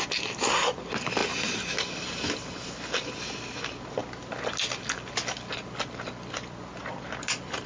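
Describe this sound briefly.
A person eating close to the microphone: chewing and biting with crunches, among scattered light clicks of chopsticks and a spoon on plastic food containers.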